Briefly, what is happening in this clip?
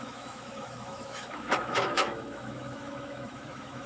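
Caterpillar hydraulic excavator's diesel engine running steadily under load while it digs and swings.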